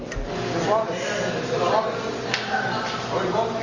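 Indistinct background talk in a large room: a few short, faint stretches of voice over a steady room hum.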